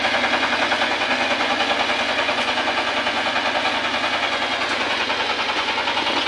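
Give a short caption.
Kirloskar Mega T15 power tiller's single-cylinder diesel engine running steadily under load as its cage wheels puddle a flooded paddy field.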